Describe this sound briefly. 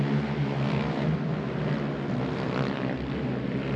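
Four speedway quads racing round a dirt oval. Their engines run hard together, and the pitch wavers up and down throughout as the riders throttle through the bends and along the straights.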